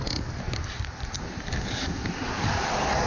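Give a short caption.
Wind buffeting the microphone of a camera riding on a bicycle coasting downhill: a loud, low rumble, with a few sharp clicks.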